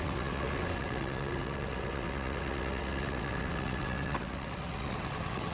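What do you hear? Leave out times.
International Harvester 1206 tractor's turbocharged six-cylinder diesel engine running steadily.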